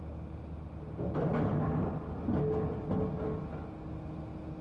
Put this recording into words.
construction yard, machine growl in distance, 공사장, 원거리 철거 소음